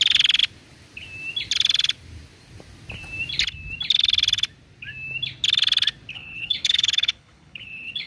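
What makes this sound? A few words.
bird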